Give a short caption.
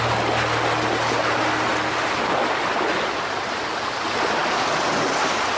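Sea waves breaking and washing onto a beach.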